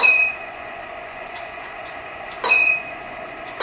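Profoto studio flash heads being test-fired three times. Each firing is a sharp pop followed by a short high beep, the unit's ready signal after recycling.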